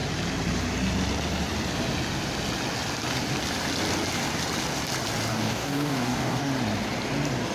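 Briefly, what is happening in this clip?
City road traffic.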